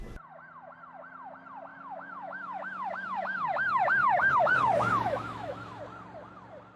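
Emergency-vehicle siren on a fast yelp, about four rising-and-falling wails a second, passing by: it starts suddenly, grows louder to a peak about four and a half seconds in, then drops slightly in pitch and fades away.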